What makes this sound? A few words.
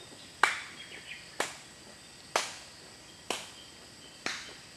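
clicks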